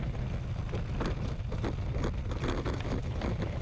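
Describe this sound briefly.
Mountain bike riding down rocky dirt singletrack, heard from a camera on the bike or rider: a steady, deep wind rumble on the microphone under a constant clatter of tyres on gravel and the bike rattling over bumps.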